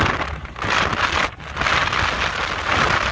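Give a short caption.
Wind rushing and buffeting over the microphone on a speedboat running at about 60 mph, rising and falling in gusts, with the boat's engine running low underneath.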